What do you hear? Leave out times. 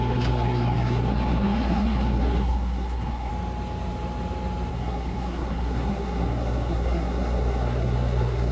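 Steady drone of a de Havilland Canada Dash 8-100's twin turboprop engines and propellers, heard from the cockpit, with a steady hum and whine.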